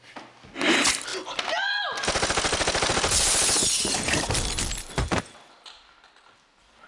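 Rapid automatic gunfire lasting about three seconds and stopping suddenly, with a sharp bang about a second in and a short rising yell just before the burst.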